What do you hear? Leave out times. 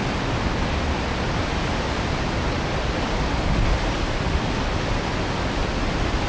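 Whitewater from a dam spillway and river rapids in high flow.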